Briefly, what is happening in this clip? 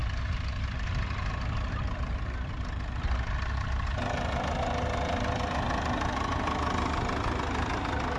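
Vintage tractor engine running steadily, with a plough hitched behind it; the sound shifts abruptly a few times.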